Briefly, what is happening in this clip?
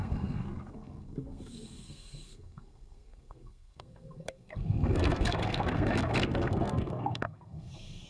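Scuba diver breathing through a regulator underwater.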